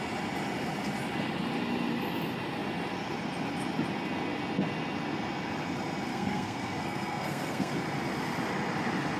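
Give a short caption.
City bus traffic at a bus stop.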